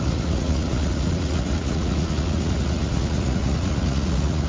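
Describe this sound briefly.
F4U Corsair's Pratt & Whitney R-2800 radial engine running steadily on the ground, its propeller turning. The sound is loud and even, with no change in speed.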